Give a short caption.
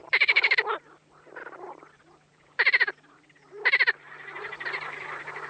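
Male marsh frogs giving breeding-season mating calls.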